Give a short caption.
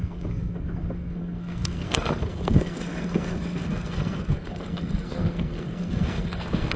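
Wind buffeting the microphone on a fishing kayak, with water around the hull and a steady low hum underneath. Scattered sharp knocks and splashes come as a bass is caught from the kayak.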